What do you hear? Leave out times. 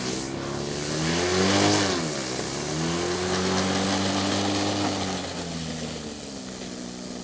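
The engine of a Funtana 40 radio-controlled model plane, revved up and down several times on the ground.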